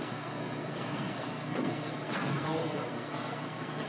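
Room murmur with two brief knocks about halfway through, about half a second apart, the second louder: handling noise from a handheld microphone being passed over and taken up.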